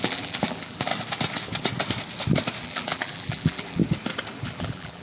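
Hoofbeats of a horse cantering on wet, muddy arena footing: a continuous run of dull thuds and clicks.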